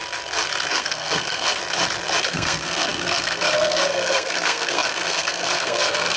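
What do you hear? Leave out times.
Small 300 RPM geared DC motor switching on and running with a steady, rapidly ticking gear whirr, its speed set through PWM by the controller.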